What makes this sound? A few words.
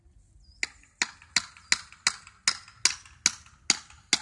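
hammer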